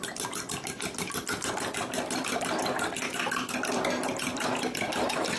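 Two eggs and milk being beaten by hand in a small ceramic bowl, the utensil clicking against the bowl fast and evenly, about six strokes a second. The eggs are beaten well to work a little air into them.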